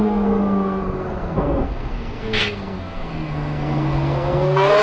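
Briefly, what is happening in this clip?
Ferrari F12 V12 and 458 Italia V8 engines, both on aftermarket Kline Innovation exhausts, accelerating hard and revving through the gears. The pitch climbs.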